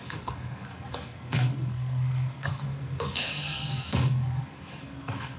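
Computer keyboard keys clicking, a few scattered keystrokes about a second apart, with a faint low hum between some of them.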